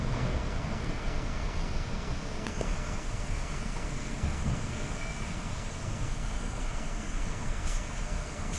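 Steady low rumble of a coach bus's engine and cabin, heard from inside as the bus rolls slowly, with a single sharp knock about two and a half seconds in.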